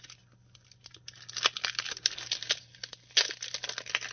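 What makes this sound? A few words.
plastic sleeve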